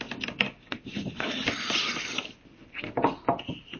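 A picture card being slid out of a wooden kamishibai stage to change the scene. There is a run of small clicks, then about a second of sliding rustle near the middle, then a few more clicks.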